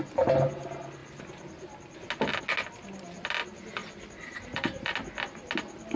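Stainless steel plate and steel tumbler clinking and tapping as dough circles are cut and lifted off the plate: a scattering of sharp metallic clicks, a few with a short ring, the loudest a little under halfway through.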